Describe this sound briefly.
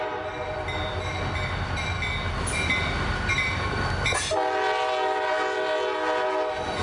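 Norfolk Southern diesel locomotive approaching and passing close, sounding its multi-chime air horn in four blasts: long, long, short.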